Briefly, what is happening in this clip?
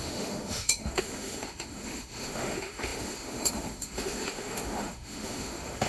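Small terracotta flower pots being shuffled upside down across a carpet: a steady scraping and sliding, broken by many sharp clinks as the clay pots knock together.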